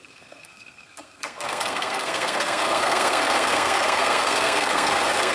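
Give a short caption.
Electric sewing machine stitching a seam through pinned cotton fabric.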